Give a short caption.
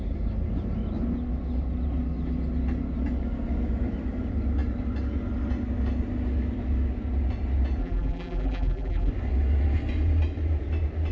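Diesel-electric multiple unit (DEMU) train running past.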